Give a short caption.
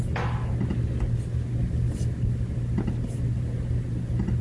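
About half a dozen scattered clicks of a computer mouse or trackpad button as menus are opened, over a steady low hum.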